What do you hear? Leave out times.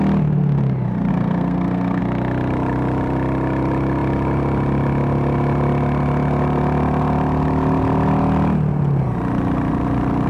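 Royal Enfield 350 single-cylinder motorcycle engine running under throttle, its note climbing as it pulls.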